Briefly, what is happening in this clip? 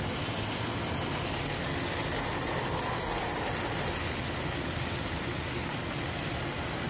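Marinated chicken sizzling on a charcoal grill.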